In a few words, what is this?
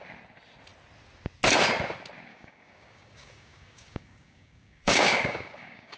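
rifle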